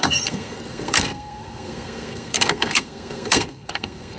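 The door of a 1963 Chrysler New Yorker wagon being shut and its chrome push-button handle and latch worked: a series of sharp metal clicks and clunks, the loudest about a second in and again about three and a half seconds in.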